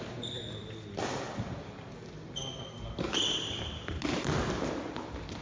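Lábtoll-labda rally: sneakers squeak briefly on the sports-hall floor several times, then the shuttlecock is kicked and feet land with sharp thuds, the loudest about four seconds in and again near the end, echoing in the hall.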